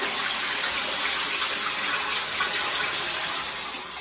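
Water running steadily in a continuous, even flow.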